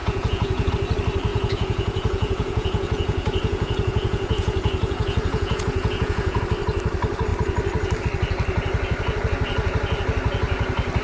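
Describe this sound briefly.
Engine of a moving vehicle running steadily at an even speed, heard from on board.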